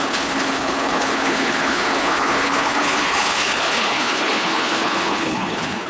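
Light truck driving past close by, its engine running steadily and then falling away near the end.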